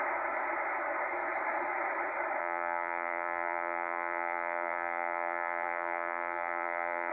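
Tecsun H-501X shortwave receiver in upper-sideband mode giving a steady hiss of band static from its speaker while it is tuned through the upper 14 MHz range. The hiss is thin and muffled, cut off at the low and high ends by the receiver's narrow sideband filter.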